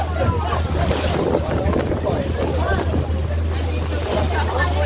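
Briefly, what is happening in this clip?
Motor tour boat under way at speed: a steady low engine drone with water rushing and splashing along the hull, and wind buffeting the microphone.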